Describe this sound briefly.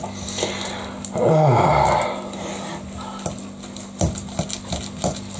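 Ripe bananas being mashed by hand in a glass bowl: a run of light, irregular clicks and taps against the glass.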